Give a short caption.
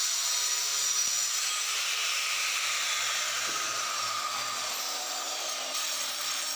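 Handheld electric circular saw cutting a quartz slab: a loud, steady high whine.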